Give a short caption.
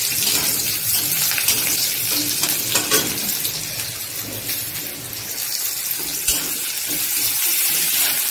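Vegetables frying in hot oil in a kadai, stirred with a metal spatula.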